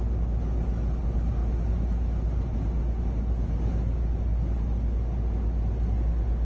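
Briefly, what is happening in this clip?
Steady low rumble of engine and road noise inside the cab of a truck cruising on a highway.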